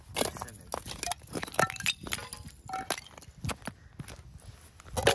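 Shards of broken lake ice clinking and cracking against clear ice: a rapid, uneven series of sharp hits, several of them ringing briefly.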